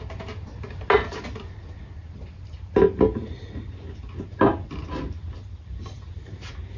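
Wood knocking against cast iron as a refinished wooden panel is worked into the cast iron frame of an antique New Victor school desk. There is one knock about a second in, two close together around the middle, and one more a little later.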